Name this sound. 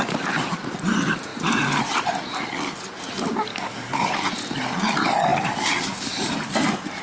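dog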